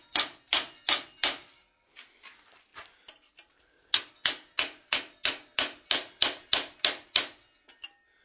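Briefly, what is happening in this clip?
Hand hammer striking a chisel set against the edge of a forged high-carbon steel heart held in a vise.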